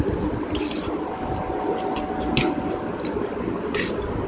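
Metal fork scraping and clinking against a steel plate while gathering up noodles, a handful of short sharp scrapes spread through, the one a little after a second in and the one near the end the loudest.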